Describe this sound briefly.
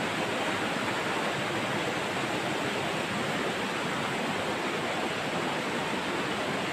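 Waterfall pouring over rocks close by: a steady, unbroken rush of splashing water.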